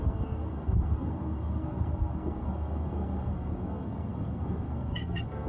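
Steady low rumble of background noise, like a running vehicle, with a few soft low thumps.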